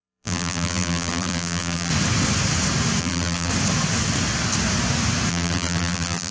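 Steady outdoor background noise, a low rumble with an even hiss over it, with no voices or calls. The sound drops out completely for about half a second near the start, at a cut.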